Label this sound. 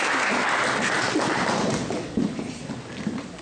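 audience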